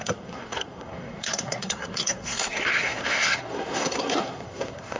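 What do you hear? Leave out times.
Hand work on a motorcycle: scattered sharp metallic clicks and clinks and light scrapes as tools and metal parts such as the clutch lever and cable fittings are handled.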